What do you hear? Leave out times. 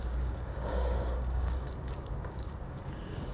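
Close-miked eating with the hand from a steel plate: fingers mixing rice with curry and potato, scattered clicks and taps on the metal, and chewing of mouthfuls.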